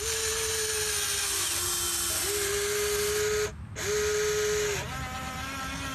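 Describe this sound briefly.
Wltoys 16800 RC excavator's electric motors and gearboxes whining in short runs as the boom, arm and bucket move while digging, each run starting and stopping abruptly, with the pitch stepping up and down as different motions switch in.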